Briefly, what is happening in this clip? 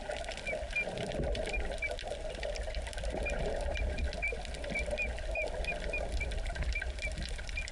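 Underwater sound picked up by a submerged camera.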